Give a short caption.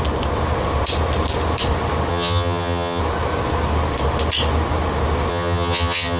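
Shell of a steamed black tiger prawn snapping and crackling as it is peeled apart by hand.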